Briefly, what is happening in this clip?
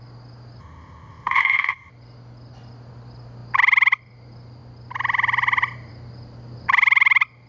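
Male gray treefrogs giving their trilled advertisement (mating) calls.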